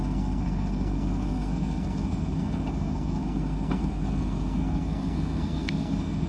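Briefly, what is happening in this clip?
JCB backhoe loader's diesel engine running steadily as the backhoe digs soil and swings round to tip it into a tractor trolley. A few short sharp knocks sound over it.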